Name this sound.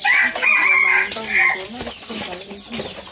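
rooster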